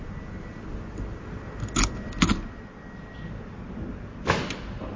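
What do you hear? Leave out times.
A quick irregular run of light metallic clicks and rattles.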